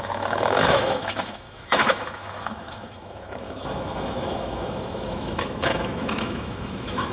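Skateboard wheels rolling on concrete, with one sharp, loud clack of the board about one and a half seconds in, then steady rolling with a few light clicks of the board.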